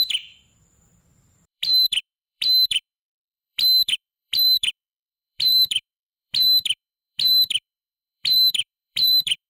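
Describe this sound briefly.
Male ashy tailorbird singing.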